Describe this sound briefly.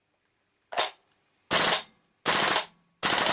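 WE G39C gas blowback airsoft rifle firing full auto: five bursts of rapid shots.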